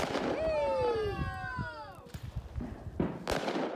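Fireworks going off: a sharp bang a moment in and two more close together near the end. Between the first bang and the last two, a long falling tone sounds for about a second and a half.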